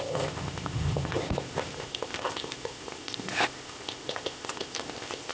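Plastic blister pack of a Beyblade toy handled close to the microphone: scattered crinkles and small clicks, with one sharper click about a second in.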